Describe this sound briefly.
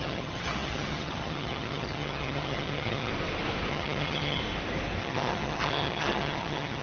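Steady road traffic noise of passing cars and motorbikes.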